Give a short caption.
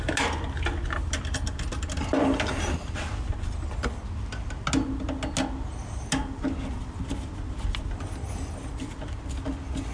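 Hand tools and stiff copper wire being worked at the contactor terminals of an AC condenser: scattered sharp clicks and snaps from pliers and a screwdriver as the wires are bent into place and the terminal screws are tightened.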